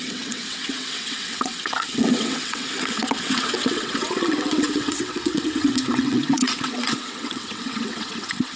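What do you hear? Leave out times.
Underwater hockey heard from just under the pool surface.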